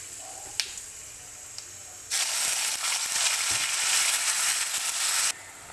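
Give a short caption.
Food sizzling in hot oil in a steel pan.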